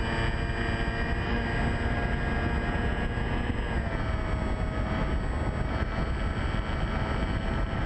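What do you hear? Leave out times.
Model airplane's motor and propeller droning steadily, with wind rushing over the camera.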